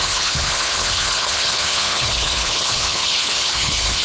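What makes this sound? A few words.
frying meat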